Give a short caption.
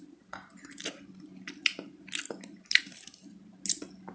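A person chewing a mouthful of boiled egg close to the microphone.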